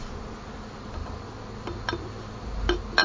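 Honeybees buzzing in a busy apiary, a steady low hum. In the last second or so come a few sharp clicks as a glass quart mason jar full of honey is handled.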